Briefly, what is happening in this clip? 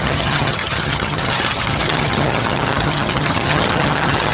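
Wind-driven rain beating on a tent's fabric, heard from inside the tent: a steady hiss of rain with louder gusts of spatter.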